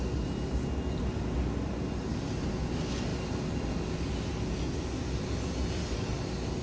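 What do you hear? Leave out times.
Heavy diesel demolition machinery running: a long-reach demolition excavator's engine making a constant drone with a steady hum over it.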